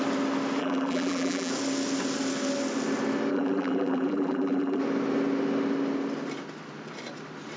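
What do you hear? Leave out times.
Diesel engine of excavation machinery running steadily at one pitch.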